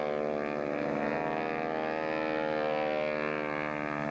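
Propeller airplane engine droning steadily during a low pass over the runway, its pitch wavering slightly partway through.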